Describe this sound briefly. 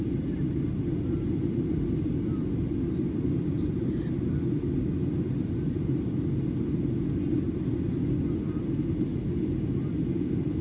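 Steady low cabin rumble inside a Boeing 737-800 in flight, the engine and airflow noise of its CFM56-7B engines heard from a window seat by the wing.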